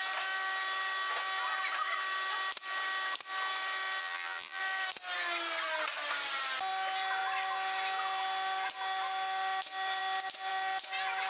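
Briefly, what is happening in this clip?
Pneumatic nail gun firing again and again into pine boards, dozens of sharp shots in quick succession.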